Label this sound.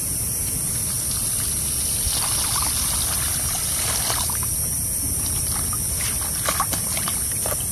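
water splashing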